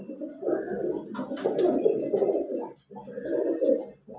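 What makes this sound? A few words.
pigeon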